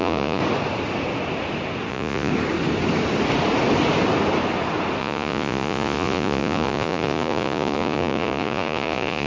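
Ocean waves washing: an even rush of surf that slowly swells and eases, with the biggest swell near the end.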